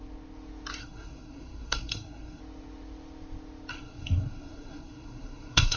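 Computer mouse button clicks: a single click, then three pairs of quick clicks, the last pair near the end the loudest. A steady low electrical hum runs underneath.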